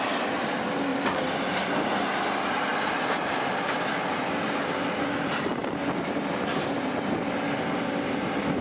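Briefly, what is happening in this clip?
Bonfiglioli Squalo 2000 inclined scrap shear at work, fed by a material handler's grab.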